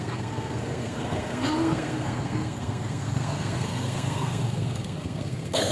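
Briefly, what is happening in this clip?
A vehicle engine running steadily with a low hum.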